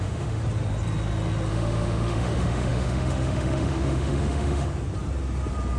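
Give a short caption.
Side-by-side UTV engine running while driving on a rough dirt trail, heard from inside the open cage, its pitch rising and falling with the throttle over a steady rush of wind and road noise.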